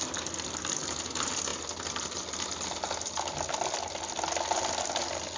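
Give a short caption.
Many glass marbles rolling down a cardboard marble run, a dense, continuous rattle of clicks as they knock together and against the track.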